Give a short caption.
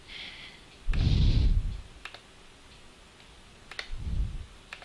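Computer mouse clicks, scattered single and double clicks, with four soft breaths on the microphone between them.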